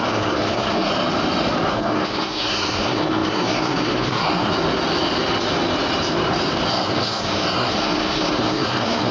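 ZXJ-380 automatic pillow filling machine running, with a steady, loud rushing noise of its fans blowing polyester fibre through the pipes to the filling nozzles.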